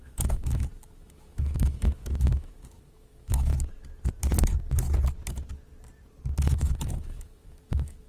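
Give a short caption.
Typing on a computer keyboard in irregular bursts of key clicks, with short pauses between.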